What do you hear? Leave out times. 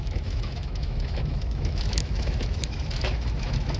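Road noise inside a moving car's cabin: a steady rumble of engine and tyres.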